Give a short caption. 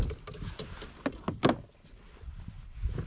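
Irregular knocks, clicks and clatter of fishing rods and tackle being handled and stowed in the rod holders of a sit-on-top kayak, the gear bumping against the hull.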